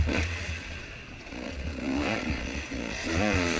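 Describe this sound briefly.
Dirt bike engine revving up and down as the throttle is worked, with wind rumble on the helmet microphone.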